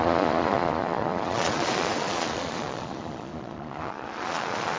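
Waves washing in over shallow sand: a steady rush of surf that eases off about three and a half seconds in, then builds again.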